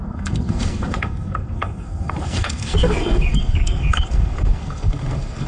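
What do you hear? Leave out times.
Irregular metallic clicks, knocks and rattles of hand tools and engine-bay parts as a spark plug is worked on down beside a Ram 2500's 6.4L Hemi.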